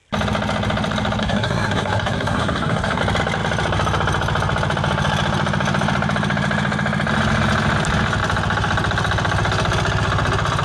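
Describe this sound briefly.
Yanmar diesel engine of a Sears garden tractor running steadily under way, with a fast knocking beat.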